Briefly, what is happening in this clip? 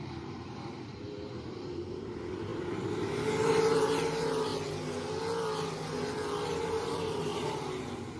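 Field of dirt-track race cars running a heat race, their engines rising and falling in pitch.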